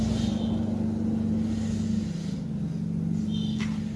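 A steady low mechanical hum, with a single sharp click near the end.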